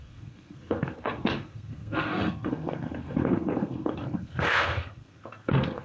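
Hands crushing chunks of gym chalk and cornstarch over crushed charcoal. After a quiet start there are sharp crunches about a second in, then crumbling, and two soft hissing pours as powder sifts out of the fingers. Two more sharp crunches come near the end.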